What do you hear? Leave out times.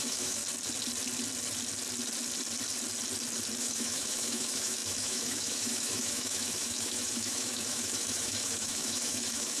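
Kitchen sink faucet running steadily, a constant stream of tap water pouring into the sink basin with no change in flow.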